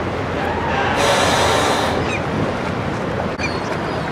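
Wind buffeting the microphone over choppy river water, with a louder rushing gust for about a second near the start. A few faint bird calls come through.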